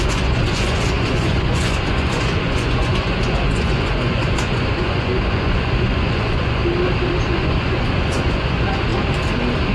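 Steady low room hiss with a few faint, short clicks.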